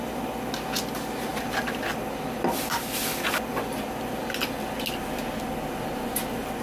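A few short, sharp clicks and taps from eggs being cracked and handled over a stainless steel bowl. The loudest comes about three seconds in. A faint steady hum runs underneath.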